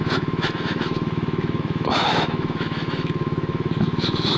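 Motorcycle engine running steadily at low revs while the bike crawls over rough ground, with a brief hiss about two seconds in.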